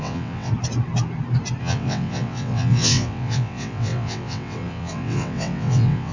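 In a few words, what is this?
marker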